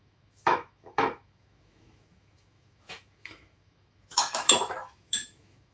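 Painting equipment being handled: two sharp knocks a little under a second in, a few faint ticks, then a quick run of hard clinks, like dishes, between four and five seconds in.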